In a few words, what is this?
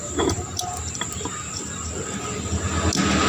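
traffic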